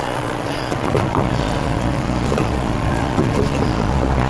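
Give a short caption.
A car's rear door being unlatched and swung open, with a few sharp clicks and knocks from the latch and handling.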